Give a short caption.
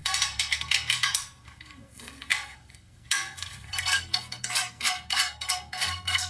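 Vertical belt grinder running with its steady motor hum while a steel plate is pressed against the belt, a loud gritty grinding that eases briefly now and then as the piece is lifted.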